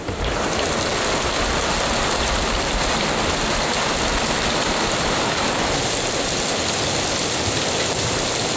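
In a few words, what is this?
rain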